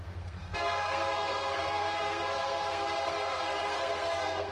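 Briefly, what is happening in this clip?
Kansas City Southern SD70MAC diesel-electric locomotive leading a freight train on the approach.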